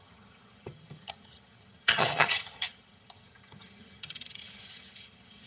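Handling of a Phillips screwdriver, screws and a plastic headphone earcup on a wooden workbench: a few light clicks, then a short loud metallic clatter about one and a half seconds in, then a quick run of small plastic clicks as the earcup is worked open.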